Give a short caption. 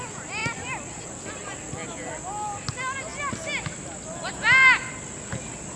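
Players and sideline spectators shouting across a grass soccer field: short calls rising and falling in pitch, heard at a distance.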